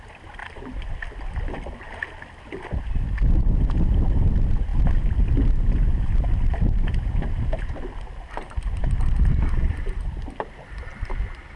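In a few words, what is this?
outboard motor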